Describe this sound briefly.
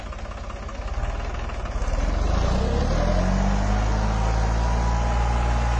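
New Holland tractor's diesel engine idling.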